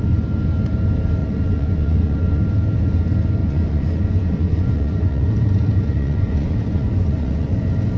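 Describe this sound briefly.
Airliner cabin noise heard from a window seat as the jet rolls along the runway: a loud, steady rumble of engines and wheels with a few faint steady whining tones above it.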